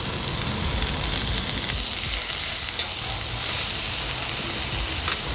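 Cabbage and other vegetables sizzling steadily in an oiled frying pan, with a couple of light clicks partway through.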